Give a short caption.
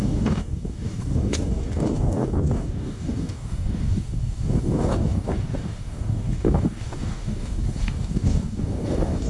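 Wind buffeting the microphone in uneven gusts, with boots crunching and clicking on loose rock and scree as a hiker climbs a rocky gully.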